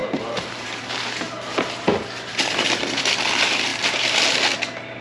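A cardboard shoebox is set down on a counter and its lid handled, giving a few sharp knocks. Then tissue paper crinkles and rustles for about two seconds as the box is unpacked.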